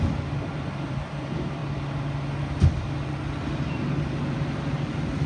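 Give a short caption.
Fire apparatus engine idling steadily in the station bay, a low constant hum, with a few sharp knocks at intervals.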